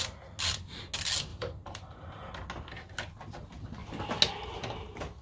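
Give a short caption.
Ratchet wrench clicking in a few short strokes as the last bolt of a diesel engine's glow plug rail is tightened.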